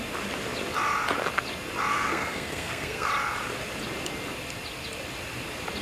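A crow cawing three times, about a second apart, each caw short and harsh.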